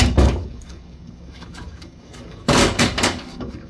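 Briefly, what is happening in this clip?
Irregular clicks, knocks and clatter of a UPS being taken apart by gloved hands: wires and the metal chassis handled on a steel workbench, with several sharper knocks.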